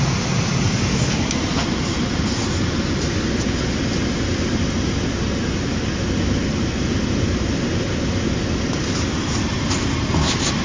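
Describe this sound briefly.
Steady car cabin noise of a car driving slowly: engine and tyre noise heard from inside, with a few light clicks and knocks.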